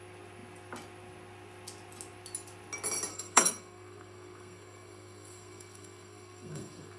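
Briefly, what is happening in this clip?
Kitchen utensils clattering: scattered clicks and knocks of a knife, cutlery and dishes.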